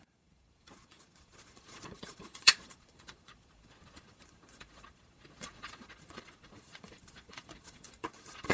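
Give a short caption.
Hands fitting a banana plug, washer and nut through a rubber grommet in an empty metal paint can: scattered small clicks, taps and rattles of metal parts against the can.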